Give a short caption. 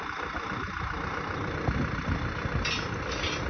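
Farm tractor's diesel engine idling steadily.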